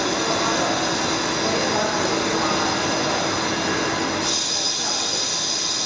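CNC vertical lathe turning a metal wheel hub, the cutting tool giving a steady hiss of cutting and flying chips with a high-pitched whine above it. About four seconds in, the low rumble falls away and the high whine grows stronger.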